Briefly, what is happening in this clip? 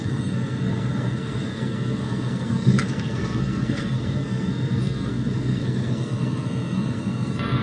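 Railroad work-train machinery unloading used ties: an engine running steadily.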